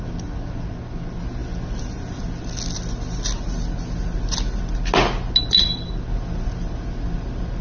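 Soft rustling of hands handling fly-tying materials, then a sharp click and, about half a second later, a short metallic clink with a brief ring as small fly-tying tools are handled at the vise.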